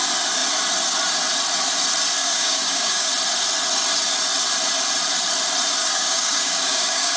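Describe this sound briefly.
Steady, continuous hiss of steam escaping from a standing steam locomotive around its cylinders, with no exhaust beats.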